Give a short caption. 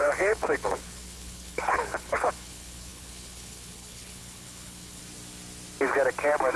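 Space-to-ground radio voice loop: short bursts of voices through a narrow-band radio link, the words hard to make out, with pauses between them. A steady hum and hiss lie underneath.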